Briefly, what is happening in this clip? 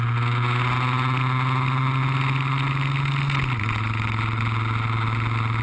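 Lambretta scooter's two-stroke RB20 engine running hard on track, heard from on board. Its pitch climbs and falls with several sudden steps as the gears change, over a constant rushing noise.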